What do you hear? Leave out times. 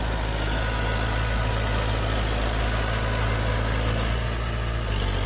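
Heavy diesel engine of a dump truck or bulldozer running steadily at a constant speed.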